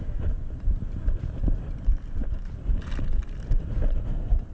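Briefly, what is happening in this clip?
Wind rumbling and buffeting on an action-camera microphone, with scattered knocks and rustles from handling and steps.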